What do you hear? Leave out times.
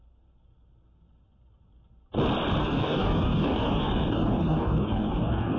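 A close lightning strike.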